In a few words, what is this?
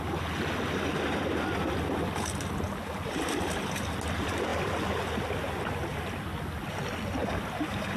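waves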